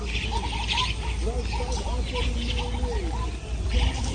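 Several birds calling over one another at dusk: short chirps and whistling calls that slide down in pitch, with repeated bursts of higher chatter. A low steady rumble runs underneath.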